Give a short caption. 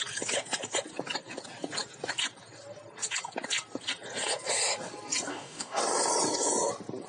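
Close-miked mukbang eating sounds: wet chewing and small clicks of chopsticks and food.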